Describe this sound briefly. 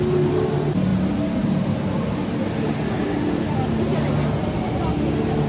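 Steady background of people talking over a constant low hum, with no one speaking clearly. Late on, a short loud voice cry rises sharply in pitch.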